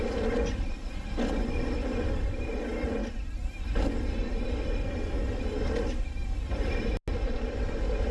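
Wind rumbling on the camera microphone and knobby tyres rolling over packed dirt as a Trek Fuel EX mountain bike is ridden fast through a line of jumps. The sound cuts out for an instant about three quarters of the way through.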